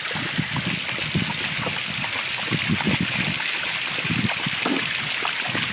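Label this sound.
waterfall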